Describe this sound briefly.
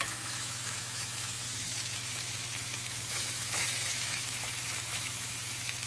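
Lamb shoulder blade chop sizzling steadily in hot tallow in a cast iron skillet, over a low steady hum.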